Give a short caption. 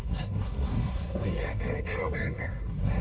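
Someone humming or vocalising a wordless tune in a few phrases, over the steady low rumble of a car driving on a dirt road, heard from inside the cabin.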